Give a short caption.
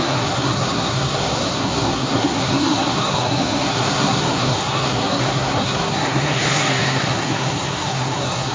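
New Holland 8070 combine harvester running steadily as it works through the field, a constant engine drone with a strong low hum.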